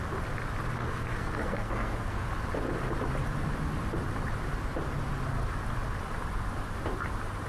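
Rain falling into a puddle, with scattered individual drops splashing over a steady low rumble of wind.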